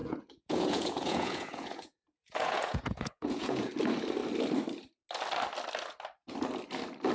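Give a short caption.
Handfuls of loose loaded 12-gauge shotgun shells, plastic hulls with brass heads, clattering as they are dropped and pushed into a plastic ammo box.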